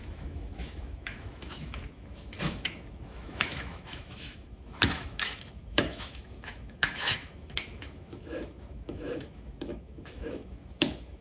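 Kitchen knife slicing imitation crab sticks into thin strips on a plastic cutting board: about a dozen faint, irregular taps of the blade against the board.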